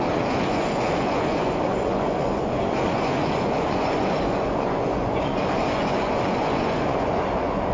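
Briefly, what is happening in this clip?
Rapid-transit train rolling along the track, a loud, steady rumble and wheel noise on the rails, with no horn yet.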